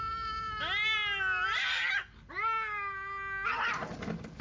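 Two domestic cats, a Siamese and an orange-and-white cat, caterwauling in a territorial standoff. One long yowl rises and falls and breaks off near two and a half seconds in. A second yowl follows, then from about three and a half seconds in come harsh hissing and spitting bursts.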